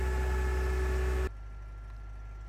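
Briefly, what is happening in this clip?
Large forklift's engine idling steadily close by, a low hum with a constant pitch.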